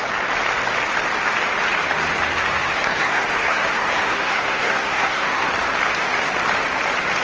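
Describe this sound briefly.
Concert audience applauding steadily, a dense clapping with no let-up.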